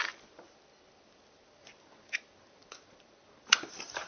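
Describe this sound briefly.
Dry Spanish moss being handled and pulled apart, crackling and rustling.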